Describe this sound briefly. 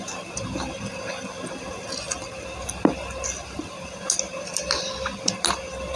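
Chewing and mouth sounds of someone eating smashed fried chicken and rice by hand.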